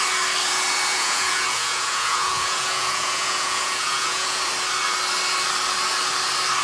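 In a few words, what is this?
hair dryer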